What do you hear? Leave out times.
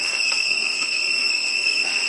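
A steady, high-pitched chorus of insects droning without a break.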